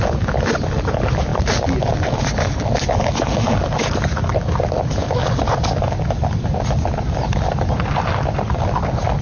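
Several rabbits chewing dry feed pellets: a rapid, irregular stream of small crisp crunches and clicks, with a few louder cracks near the start, over a low steady rumble.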